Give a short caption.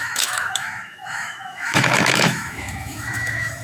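Crows cawing repeatedly in the background, with a few sharp metal clicks and knocks as an air compressor's piston and piston rings are handled and worked off.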